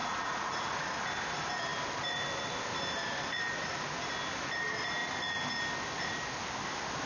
Night at the countryside with cows and crickets
Recorded near a farmhouse with crickets in the garden and cows in the field. In the distance you can sometimes hear cars from a road.
Recorded in Gasel, Switzerland.